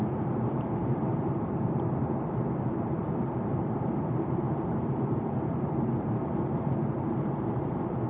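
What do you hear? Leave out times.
Steady cabin drone of a jet airliner in cruise, engine and airflow noise heard from inside the cabin.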